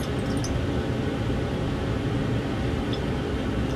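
Steady hum and rush of a laboratory fume hood's ventilation airflow, with a few faint light ticks.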